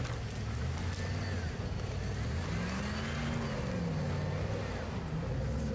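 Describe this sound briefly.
Off-road 4x4 engine revving under load.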